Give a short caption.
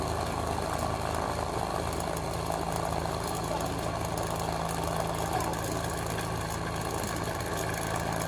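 Tabletop cotton candy machine running with a steady motor hum and whir as its heated spinner head throws out sugar floss.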